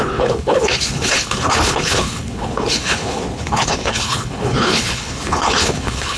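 Pages of a large illustrated book being turned by hand one after another, the paper rustling and flicking in quiet, irregular swishes.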